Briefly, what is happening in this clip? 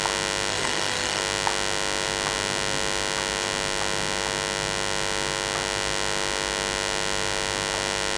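Steady electrical mains hum in the recording, with a few faint, short ticks of chalk tapping on a blackboard as a diagram is drawn.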